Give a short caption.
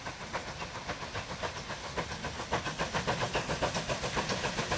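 GWR 'Modified Hall' 4-6-0 steam locomotive working a passenger train, its exhaust beats growing steadily louder as it approaches and passes.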